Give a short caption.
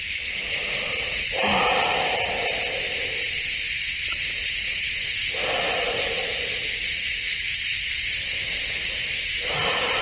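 Cicadas buzzing in a steady high drone with a fine rapid pulse.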